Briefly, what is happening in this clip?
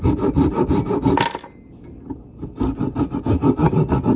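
Flexible Japanese pull saw (Z-saw Craft 145) cutting the protruding sugar maple handle end and its glued wooden wedges flush with an axe head, in quick short strokes.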